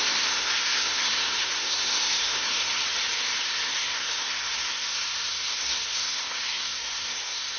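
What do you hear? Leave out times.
Deep-browned sliced onions sizzling hard in hot oil in a pot as a little water is added to draw out their colour.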